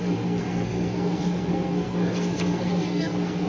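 Electric blower fan inflating a bouncy inflatable arch, running with a steady hum.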